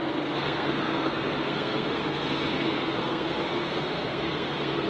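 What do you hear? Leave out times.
Airbus A321neo jet engines (CFM LEAP-1A turbofans) running with a steady hum over a broad rush of engine noise.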